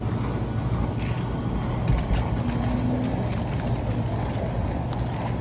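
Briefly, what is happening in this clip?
Handheld butane blowtorch flame burning steadily, a constant rushing hiss with a low rumble, as it heats a steel cake ring to release the cake inside.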